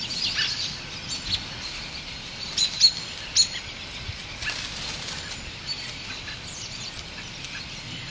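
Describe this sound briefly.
A flock of small birds calling, many short high chirps overlapping over a steady background hiss, with a few louder sharp calls standing out.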